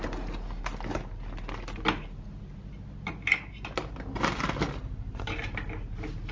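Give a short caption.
Paper handling: a sheet of stickers and a paper instruction booklet being held, shuffled and leafed through, with scattered light rustles and small clicks.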